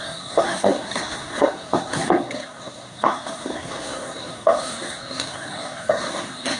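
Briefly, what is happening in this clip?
Stiff maida-and-rava dough being kneaded by hand in a stainless steel bowl.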